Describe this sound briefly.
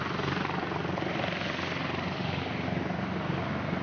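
Military helicopter's rotor and turbine engines running loud and steady, with a low rotor beat under the whine that swells and eases a couple of times.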